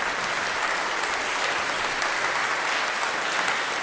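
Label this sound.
audience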